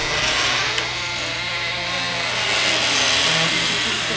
Sound effects > Objects / House appliances
Door squeaking / creaking
An old wooden door from a friend's house. It squeaks a lot when opening/closing. Recorded using a Zoom H4Essential with its native mic.